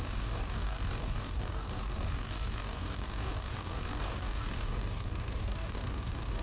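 Conventional catfish reel being cranked steadily, its gears whirring as line is wound in, over a low rumble.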